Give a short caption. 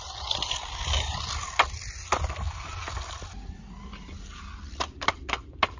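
XRider Flamingo 1/8-scale RC trike driving on skatepark concrete: its motor whine rises and falls with the throttle, over the rough noise of its wheels rolling.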